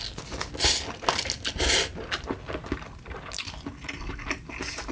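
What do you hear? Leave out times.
Close-miked eating: slurping Buldak spicy stir-fried instant noodles off chopsticks and chewing, with crunchy bites, irregular and on and off.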